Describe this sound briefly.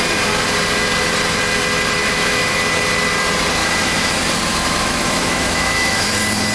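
Tour helicopter's engine and rotor noise heard inside the passenger cabin: a loud, steady drone with several steady whining tones.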